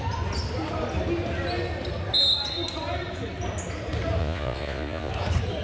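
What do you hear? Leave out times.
Basketball bouncing on a hardwood gym court amid voices in a large, echoing hall.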